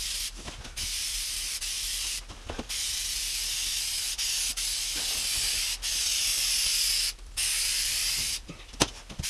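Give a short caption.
A large sheet of stiff brown paper rustling and rubbing as it is held and pressed against a drywall arch: a steady scratchy hiss with brief breaks and a few small clicks.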